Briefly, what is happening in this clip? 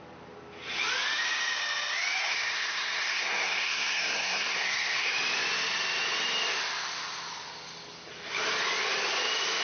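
Electric drill spinning a Forstner bit, milling the raised tread off aluminium diamond plate around a bolt hole so a washer will sit flush.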